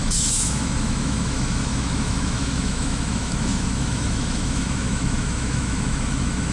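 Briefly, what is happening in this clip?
Steady low drone of a Solaris city bus's engine and drivetrain heard from inside the bus.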